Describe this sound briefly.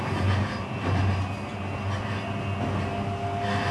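E235 series electric train running at speed, heard from inside the car: a faint, slightly rising whine of the SiC-VVVF inverter traction motors over rolling noise.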